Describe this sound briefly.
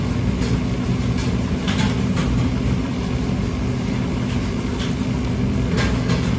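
Steady low hum of kitchen machinery with scattered light scrapes and taps from a metal spoon scraping tuna meat off the skin and knocking it into a plastic tub.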